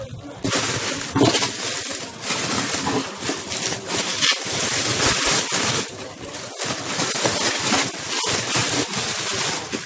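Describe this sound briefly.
Bubble wrap and plastic film crinkling and rustling as a package is cut open and unwrapped by hand, a dense crackle in bouts with brief pauses.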